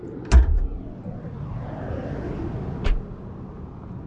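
Bonnet release lever pulled on a Suzuki hatchback: the bonnet latch pops with a sharp knock about half a second in. A second, lighter click comes about three seconds in.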